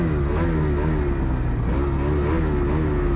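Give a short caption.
Snowmobile engine running under load through deep powder, its pitch wavering with the throttle.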